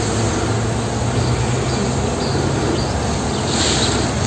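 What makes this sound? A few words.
bee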